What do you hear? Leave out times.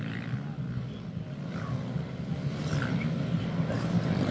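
Several small 110cc four-stroke pit bike engines running at race pace, their pitches overlapping and rising and falling as the riders work the throttles.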